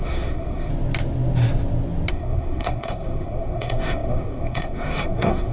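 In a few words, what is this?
computer keyboard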